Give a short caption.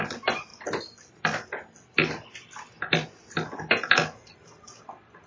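Sulphur-crested cockatoo chewing the verandah's balcony rail with its beak.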